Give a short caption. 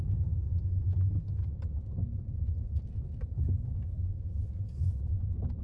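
Car driving, heard from inside the cabin: a heavy low road-and-engine rumble with scattered knocks and rattles.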